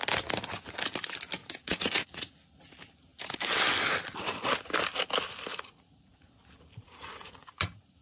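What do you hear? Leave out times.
Close-up handling sounds of packing dry pet food: kibble rattling against a glass bowl as it is scooped and poured, clicks from a plastic storage container's lid, and plastic bags crinkling. These come in short bursts with brief quiet gaps between them.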